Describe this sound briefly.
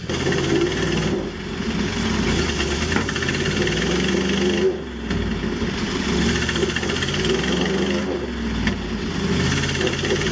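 Engine revving in repeated surges.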